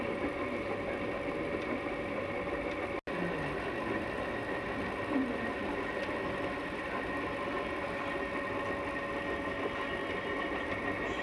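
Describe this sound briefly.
Electric dough-kneading machine running steadily as it mixes wheat flour and water into dough: a constant motor hum with a steady whine.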